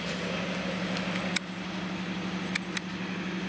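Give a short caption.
MÁV M41 diesel-hydraulic locomotive's Pielstick V12 diesel engine working hard as the train accelerates.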